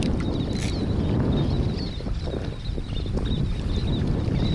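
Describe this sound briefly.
Wind buffeting the microphone over the rumble of open-water chop against a kayak's hull, with a few sharp clicks from handling the rod and reel.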